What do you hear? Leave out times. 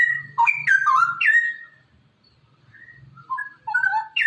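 Straw-headed bulbul (cucak rowo) singing.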